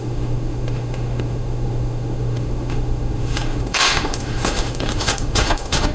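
Light clicks and clinks of small hard objects being handled, a few at first and coming thick and fast from about three and a half seconds in, over a steady low hum.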